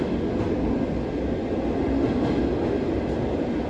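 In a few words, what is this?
train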